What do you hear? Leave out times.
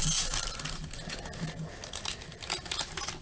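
A trading-card pack wrapper being torn open and crinkled by gloved hands.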